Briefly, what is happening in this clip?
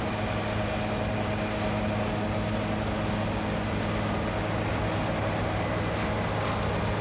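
Claas Lexion 8700 combine harvester running under load while cutting rice.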